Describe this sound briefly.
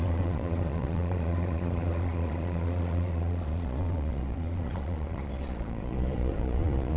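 Scania R420 tractor unit's diesel engine running steadily at low revs as the truck drives slowly.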